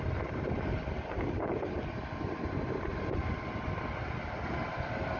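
Concrete pump truck's diesel engine running steadily, with wind buffeting the microphone.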